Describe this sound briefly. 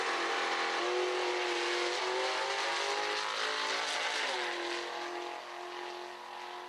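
A Super Pro drag car making a full-throttle run from the line.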